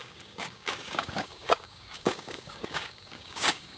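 Camping gear being pulled out of a nylon backpack and set down on dry leaf litter: irregular rustling of fabric and crunching dry leaves, with a few sharper clicks and knocks.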